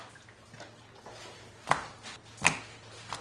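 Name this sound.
knife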